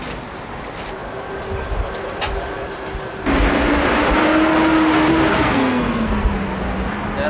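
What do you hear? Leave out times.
Street traffic passing by. Vehicles go past over a steady background hum.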